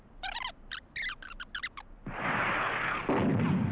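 Battle sound from war footage playing on a television: a short run of high, wavering chirps, then loud rushing noise from about two seconds in with a sharp blast a little after three seconds.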